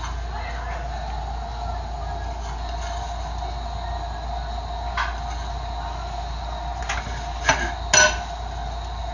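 A few light clicks and knocks as a ceramic plate of grated cheese is handled while the cheese is sprinkled over a pizza by hand. The loudest is a sharp clink about seven and a half seconds in. A faint steady hum runs underneath.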